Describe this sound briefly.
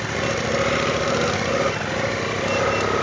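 BMW F 800 GS parallel-twin motorcycle engine pulling at low speed off-road.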